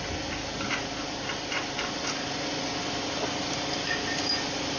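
Light metallic ticks and clicks from a threaded steel rod and nut being handled on a welded steel frame, scattered and irregular over a steady low hum, with one sharper click about four and a half seconds in.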